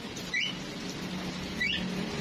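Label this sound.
bird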